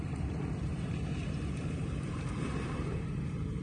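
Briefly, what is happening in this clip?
Small boat's motor running steadily, a constant low hum with a haze of wind and water noise.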